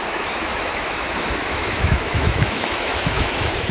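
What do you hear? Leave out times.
Footsteps clicking and knocking in a rock tunnel.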